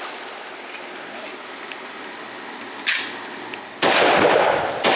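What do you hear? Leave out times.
Molot VEPR-12 semi-automatic 12-gauge shotgun firing light #8 birdshot loads.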